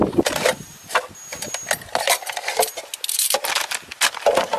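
Irregular metallic clicks and knocks of a compact folding camp gas stove burner being handled.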